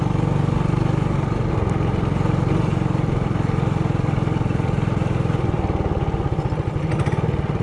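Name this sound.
mini bike engine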